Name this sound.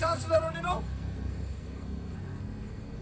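traffic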